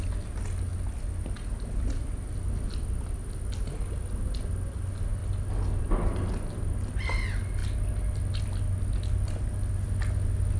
Niehler Hafen, Cologne, Germany - harbour, evening ambience
harbour Köln-Niehl, at water level, small waves hitting the body of a ship. a cricket. distant sounds of harbour work. heavy drones of a cargo train passing above me. quiet squeaking from the ship as it moves in the light breeze.
(Sony PCM D50, DPA4060)
Deutschland, European Union, 18 July 2013